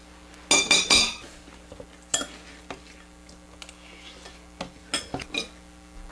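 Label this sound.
clinking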